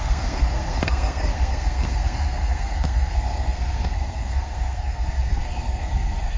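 Freight train rolling away into the distance, its rumble slowly fading, with wind buffeting the microphone.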